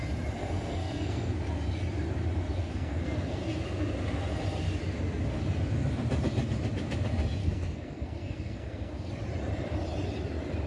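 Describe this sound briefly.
Double-stack intermodal freight train's well cars rolling past close by: a steady heavy rumble of steel wheels on rail.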